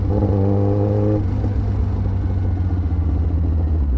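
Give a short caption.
Motorcycle engine running under way, its pitch rising and falling repeatedly as it accelerates and eases off, over a steady low hum.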